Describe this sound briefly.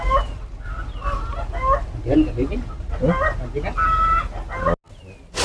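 Chickens clucking in short, repeated calls, mixed with voices.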